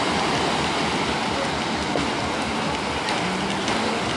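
Lake Erie surf breaking on a sandy beach, a steady wash of waves. A single sharp click cuts through about two seconds in.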